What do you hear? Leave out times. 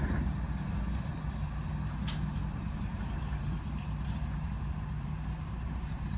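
Heavy diesel engines of a Hitachi ZX210 excavator and a Mercedes-Benz SK 2644 truck running steadily.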